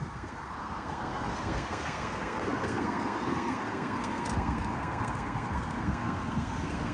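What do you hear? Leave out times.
Street traffic: a road vehicle passing close by.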